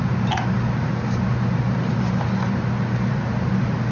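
A steady low hum with a sharp click about half a second in and a few faint ticks later: a brake pad being handled against a brake caliper.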